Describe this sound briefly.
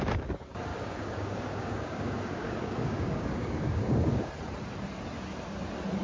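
A motorboat underway: wind buffeting the microphone and the rush of water over the outboard engine running.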